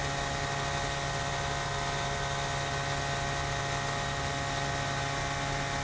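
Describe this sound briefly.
Rotax engine and propeller of an Avid Flyer light aircraft running steadily in slow flight, a continuous drone heard from inside the cockpit.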